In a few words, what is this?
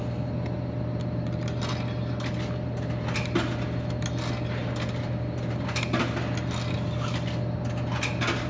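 vending machine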